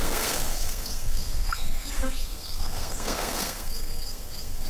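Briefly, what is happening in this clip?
Monitor lizard's claws scraping and digging in loose, dry sandy soil in irregular bursts, over insects chirping with short, high, rapidly repeated calls.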